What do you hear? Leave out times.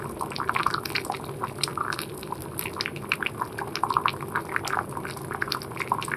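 Water at a rolling boil in a steel pot: steady bubbling made of many small, quick pops, over a low steady hum.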